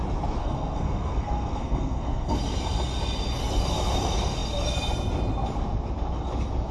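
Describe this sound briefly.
Container flat wagons of a freight train rolling past slowly on yard track, with a steady rumble and a few sharp clanks.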